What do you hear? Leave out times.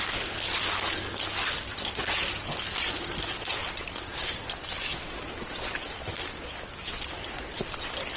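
Footsteps and running dogs' paws rustling and crunching through dry fallen leaves and bracken.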